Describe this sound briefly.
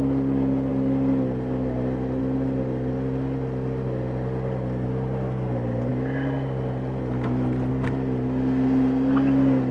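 ATV engine running under way over rough ground.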